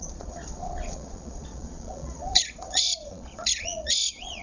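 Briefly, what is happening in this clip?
Asian pied starling (jalak suren) calling.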